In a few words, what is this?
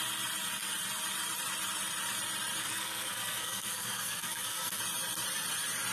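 toy tractor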